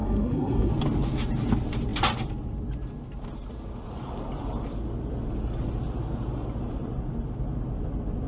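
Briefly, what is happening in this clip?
Engine and road noise of a vehicle driving at highway speed: a steady low drone with a low hum.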